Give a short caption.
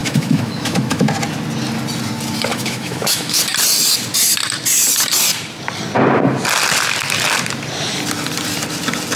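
Aerosol spray can spraying paint in several separate bursts.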